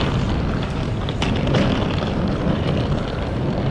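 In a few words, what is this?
jet aircraft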